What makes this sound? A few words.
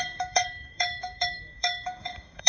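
cowbell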